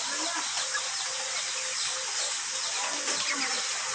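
Steady outdoor background hiss, with a single soft click near the end.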